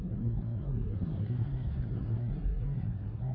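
Steady low rumble of road and engine noise heard inside a car's cabin while it cruises on a highway.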